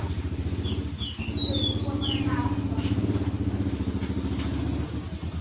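A vehicle engine running steadily with a fast low pulse, dropping off about five seconds in. Birds chirp briefly over it in the middle.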